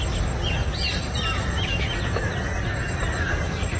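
Rural outdoor ambience: birds calling in many short chirps over a steady high-pitched whine and a low steady rumble.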